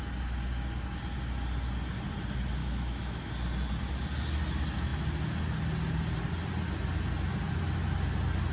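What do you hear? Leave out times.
A KiHa 47 railcar's original DMF15HSA six-cylinder diesel engine running under the floor, heard from inside the passenger cabin as the car moves.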